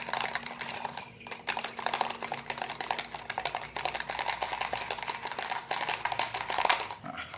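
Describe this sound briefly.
Plastic cup shaken by hand with the small seized line-roller bearing of a fishing reel inside, a fast continuous rattle and clatter, to shake loose the rust jamming the bearing's balls.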